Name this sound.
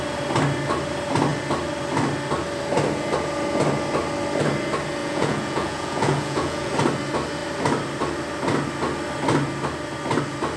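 hydraulic press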